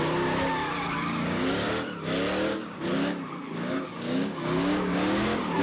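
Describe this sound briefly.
Pickup truck doing donuts: its engine revs hard, rising and falling again and again.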